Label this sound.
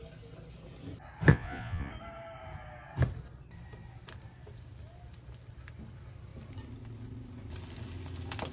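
rooster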